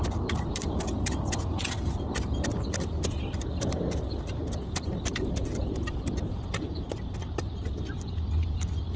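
Shovel digging around an evergreen's roots: irregular sharp clicks and knocks as the blade strikes soil and roots, the loudest about seven and a half seconds in, over a steady low rumble.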